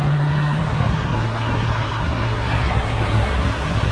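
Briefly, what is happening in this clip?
City street traffic: cars and larger vehicles running and passing, over a steady road noise.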